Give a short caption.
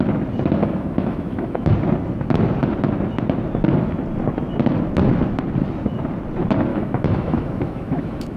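Aerial fireworks shells bursting in quick, irregular succession.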